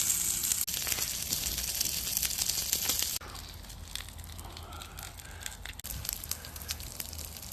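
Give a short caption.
Burger patties sizzling in a black frying pan over a wood fire, a steady hiss of frying fat peppered with crackles and pops.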